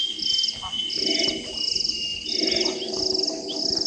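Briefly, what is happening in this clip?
Night chorus of insects and frogs.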